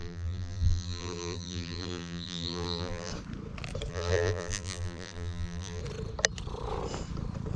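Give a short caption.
Domestic cat purring steadily up close while being stroked, with the soft rustle of a hand on its fur.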